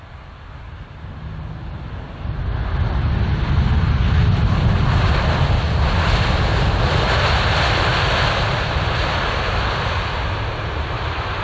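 Boeing 787 Dreamliner's jet engines roaring as the airliner rolls out along the runway just after touchdown. The noise swells to a loud, deep rumble about two and a half seconds in and slowly dies away as the plane passes.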